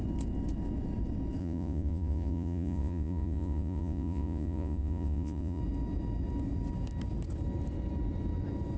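An airliner's jet engines, heard from inside the cabin at takeoff power as the plane lifts off and climbs: a loud, steady low rumble with a thin, steady whine above it.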